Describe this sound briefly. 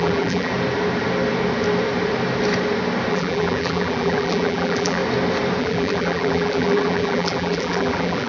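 Eating by hand and chewing: faint scattered wet smacks and clicks over a steady machine hum.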